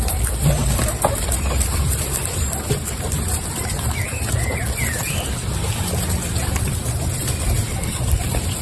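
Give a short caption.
Many guinea pigs munching lettuce leaves and shuffling through hay, a dense crackle of small bites and rustles, with a few short high squeaks now and then over a low steady rumble.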